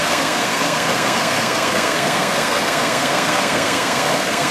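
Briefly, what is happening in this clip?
Flash-flood water rushing over rocky rapids.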